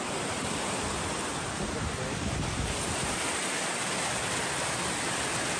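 Steady rush of a waterfall and the creek below it, with wind buffeting the microphone in places.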